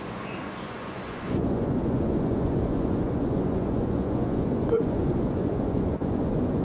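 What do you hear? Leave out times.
Outdoor ambient noise.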